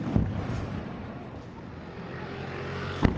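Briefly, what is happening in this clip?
Aerial fireworks bursting overhead.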